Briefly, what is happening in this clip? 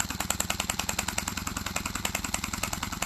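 Paper single-cylinder air engine running on air fed in through a tube, its paper exhaust puffing in a fast, even rhythm.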